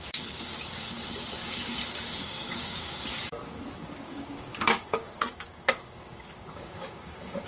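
Kitchen tap running into a stainless-steel sink as pork belly is rinsed under it, shut off abruptly about three and a half seconds in. A few sharp knocks follow.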